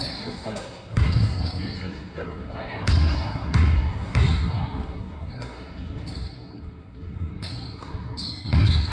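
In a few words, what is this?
scoreboard horn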